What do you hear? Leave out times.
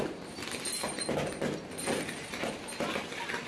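Several people's voices chattering and exclaiming together.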